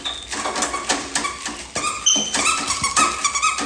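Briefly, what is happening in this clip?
Capuchin monkey giving short, repeated squeaks and chirps, with scattered light clicks.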